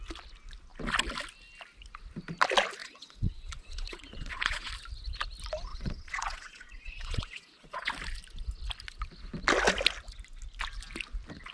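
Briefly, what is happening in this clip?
Kayak paddle strokes: the paddle blade dipping and pulling through calm lake water.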